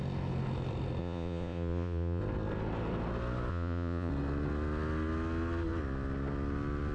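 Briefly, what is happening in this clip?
Yamaha Sniper 150's single-cylinder four-stroke engine accelerating through the gears. The pitch climbs.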